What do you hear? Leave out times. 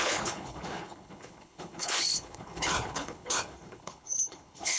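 Irregular clanks and squeaks from the cab and running gear of a 1909 ex-MBTA Type 3 snowplow streetcar under way, heard from inside the cab: about six short, harsh bursts.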